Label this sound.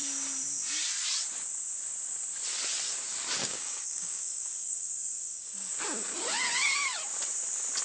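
insects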